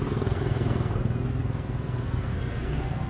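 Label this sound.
street traffic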